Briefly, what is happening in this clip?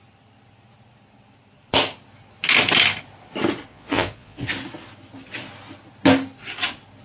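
Ground black pepper shaken from a container into a bowl of flour: a sharp click.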